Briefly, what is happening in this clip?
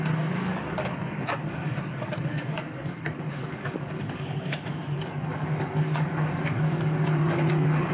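Scattered clicks and taps of a plastic tail-light housing being handled and worked with a screwdriver.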